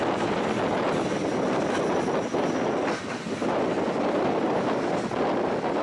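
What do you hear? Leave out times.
Passenger train running on the rails, heard from inside the carriage as a steady rumble and rattle.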